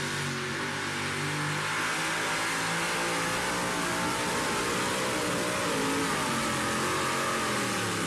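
Supercharged V8 of a modified pulling vehicle running flat out while dragging a weight-transfer sled down a dirt pulling track. The engine note wavers under load and sags slightly near the end.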